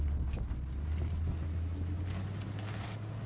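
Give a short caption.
Classic American V8 engines running with a steady low rumble as cars roll past.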